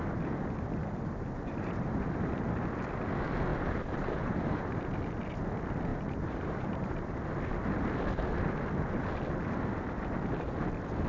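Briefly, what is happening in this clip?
Airflow buffeting the microphone of a camera mounted on a light thermal glider's wing in flight: a loud, steady rumble and rush of wind noise.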